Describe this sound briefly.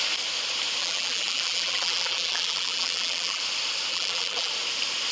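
Floured pieces of wild hog backstrap deep-frying in hot peanut oil in a wok, a steady sizzle.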